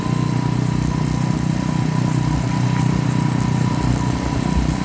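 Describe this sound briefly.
Mutt Akita 125's single-cylinder engine running through its glass-fibre-repacked slash-cut exhaust while the bike is ridden.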